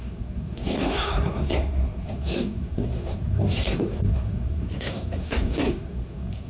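Short, forceful breaths of a person exercising (bodyweight cossack squats), about half a dozen, roughly a second apart.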